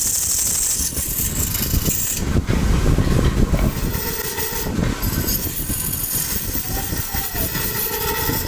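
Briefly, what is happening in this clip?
Belt-driven wood lathe running while a hand-held turning chisel cuts and scrapes the spinning wooden pot blank. The scraping comes in uneven spells over the steady machine rumble.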